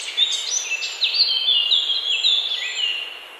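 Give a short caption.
Several songbirds singing and chirping over one another in a busy chorus of quick, high notes.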